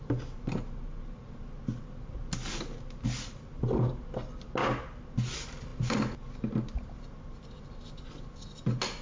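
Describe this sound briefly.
Handling noise at a woodcarving bench: about a dozen scattered knocks and clicks with light scratching and rubbing as a basswood blank and small tools are turned in the hands and set down on a wooden table.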